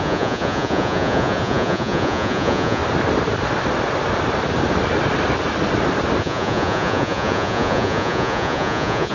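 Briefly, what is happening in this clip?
Steady rush of white water pouring over the wide, low cascade of the Snake River falls, with wind buffeting the microphone.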